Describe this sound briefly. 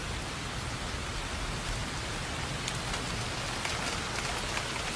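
Steady heavy rain falling on hard wet paving, an even hiss with scattered drop ticks.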